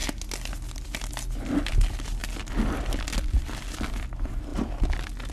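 Blocks of gym chalk crushed and crumbled by hand into a pile of powdered chalk: a dense run of crisp crunching and crackling with many small snaps and a few louder crunches.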